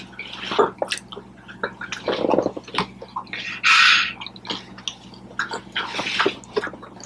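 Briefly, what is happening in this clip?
Close-up chewing and mouth sounds of a person eating a pulled pork sandwich: many short, wet clicks and smacks.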